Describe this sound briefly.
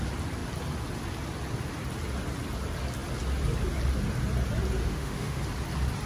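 Heavy rain falling steadily, a constant hiss, with a low rumble underneath.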